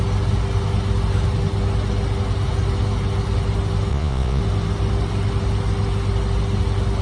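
Steady low mechanical hum with a constant higher tone over it, unchanging throughout.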